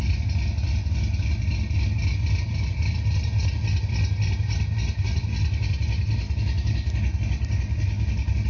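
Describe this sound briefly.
2006 Cadillac CTS-V's 6.0-litre LS2 V8, fitted with an MS3 camshaft, Pacesetter headers and Flowmaster mufflers, idling steadily at the exhaust.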